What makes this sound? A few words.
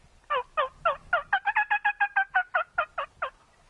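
turkey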